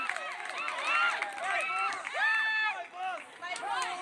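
Drill squad voices calling out in a loud, chant-like way, in repeated rising-and-falling calls with one call held long about two and a half seconds in. Short sharp knocks sound in between.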